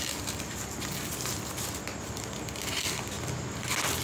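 Black plastic courier wrapping being torn open by hand, crinkling and crackling, with louder crinkles about three and four seconds in.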